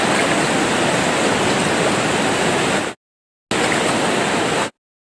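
Floodwater rushing steadily as an even wash of noise, with the sound dropping out to dead silence twice for about half a second, around three and five seconds in.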